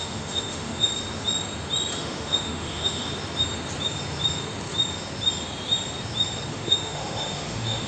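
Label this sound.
bird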